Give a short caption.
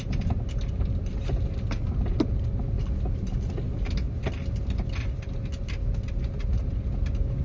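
Car driving slowly, heard from inside the cabin: a steady low engine and road rumble with a faint steady hum, and scattered small clicks and rattles throughout.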